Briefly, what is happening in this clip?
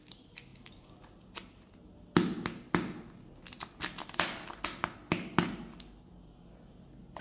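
The wrapper of a Kinder Joy egg is crinkled and torn off by hand. The sound is a run of irregular crackles and short rips, with a few sharper clicks as the plastic capsule is handled.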